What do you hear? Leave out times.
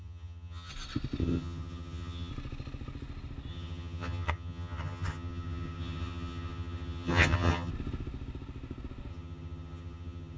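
KTM motorcycle engine idling steadily.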